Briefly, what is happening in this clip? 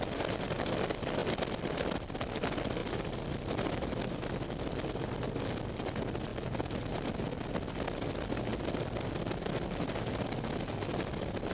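Motorcycle running steadily at cruising speed, its engine hum under wind rushing over the bike-mounted microphone.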